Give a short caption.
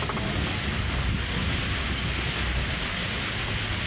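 Waterfalls splashing steadily into a rock pool, over the low, steady rumble of the open-sided safari truck's engine.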